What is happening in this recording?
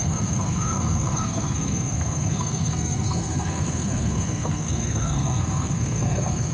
Soundscapes > Nature
Flowing water, chirping insect and/or frog sounds as well as some bird calls audible at a small rice field on Bali. Recorded Jan 11, 2025 in Ubud, Bali, Indonesia using a Moto G34, no editing.
animals, bali, bird, birds, chirp, chirping, flow, frogs, insects, nature, soundscape, ubud